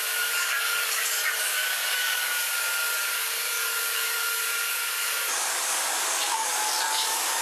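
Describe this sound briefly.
ROIDMI NEO cordless wet-and-dry vacuum running steadily, a rushing motor noise with a thin high whine.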